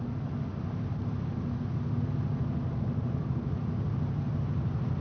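Steady low hum of ship's machinery running on deck, even in level, with no knocks or clanks standing out.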